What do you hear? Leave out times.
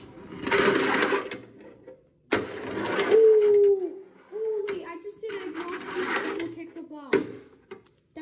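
Fingerboard wheels rolling back and forth across a small halfpipe ramp.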